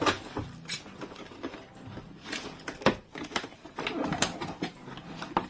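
Irregular plastic clicks and knocks from hands working the brush roll and its stretched rubber drive belt into the plastic head of a cordless upright vacuum cleaner.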